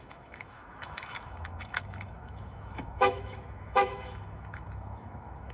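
Two short horn chirps from a Chevrolet Silverado pickup, about three-quarters of a second apart.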